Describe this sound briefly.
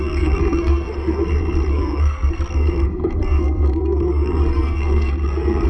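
Mountain bike rolling fast down a gravel trail: a steady low wind rumble on the handlebar camera's microphone over tyre noise on gravel, with a few short knocks from the bike over bumps.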